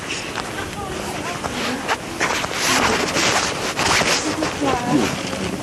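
Footsteps on brick street paving, a sharp step about every half second at first, with indistinct voices in the background through the second half.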